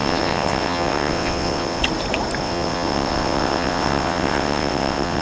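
Steady wash of water at a shoreline, with a thin steady high whine and a few light clicks scattered through it.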